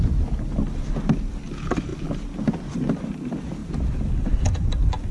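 Low wind rumble on the microphone aboard a fishing kayak on the water, with several scattered light clicks and taps.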